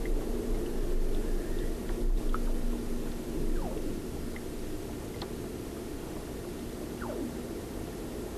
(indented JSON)
{
  "title": "Klondike Park Lake Ice Booms, Augusta, Missouri, USA - Ice Booms",
  "date": "2020-12-26 11:13:00",
  "description": "Hydrophone on frozen surface of lake. Ice booming. Water gurgling in ice as it is thawing. Mystery sound at 35s. Booms intensify at 55s. Labadie Energy Center hum.",
  "latitude": "38.58",
  "longitude": "-90.84",
  "altitude": "184",
  "timezone": "America/Chicago"
}